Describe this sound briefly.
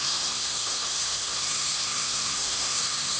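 High-speed dental handpiece drill whining steadily as it cuts tooth, with a hiss of suction and spray.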